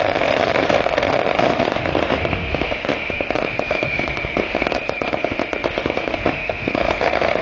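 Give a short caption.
Fireworks display: a dense, unbroken run of bangs and crackling bursts, overlaid by many whistles that keep falling in pitch.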